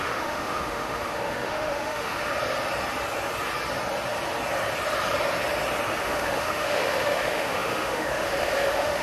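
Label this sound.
hair dryer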